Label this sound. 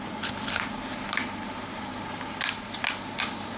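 makeup compact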